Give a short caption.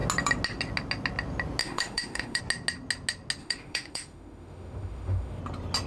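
Small ceramic bowl being tapped to shake salt and chili powder out of it.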